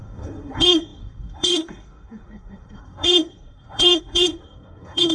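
Car horn sounded in six short toots at uneven intervals, pressed by a pug at the steering wheel.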